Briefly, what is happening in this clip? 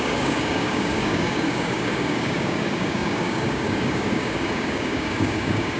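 Running noise of a Moscow metro 81-765.2 'Moskva' car heard from inside the passenger saloon, a steady rumble with wheel and rail noise.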